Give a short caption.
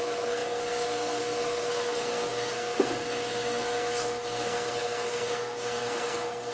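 Hands handling things on a wet glass tabletop: faint rubbing.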